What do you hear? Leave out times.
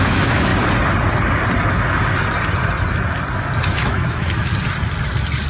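Wet rustling and splashing as clumps of waterweed are torn out of a flooded net enclosure and thrown aside, under a steady low wind rumble on the microphone.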